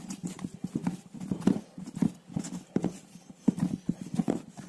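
Hand mixing and kneading stiff wholewheat and oat dough in a stainless steel bowl: an uneven run of short thumps and knocks, several a second, as hand and dough strike the bowl.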